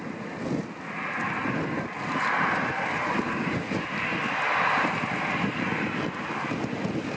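Boeing 777-300ER's twin GE90-115B turbofans at takeoff thrust as the airliner lifts off and climbs away. A rushing jet noise over a low rumble, with the hiss swelling about half a second in and strongest midway.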